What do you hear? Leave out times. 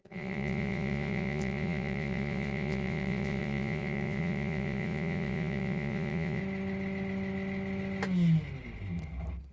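Tractor engine running at a steady speed, heard from inside the cab.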